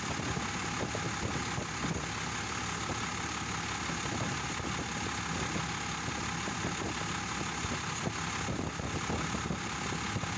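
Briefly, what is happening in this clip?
Vehicle engine idling steadily, with the air conditioning running while refrigerant is charged through the low-pressure side.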